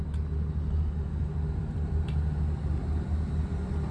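City transit bus idling at the curb: a steady low engine hum, with a couple of faint clicks.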